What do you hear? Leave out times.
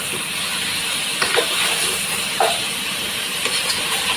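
Chicken and pork pieces sizzling in a pot as they brown, with a ladle scraping and knocking against the pot as the meat is stirred.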